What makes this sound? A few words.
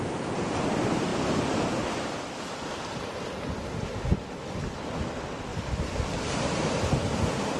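ocean surf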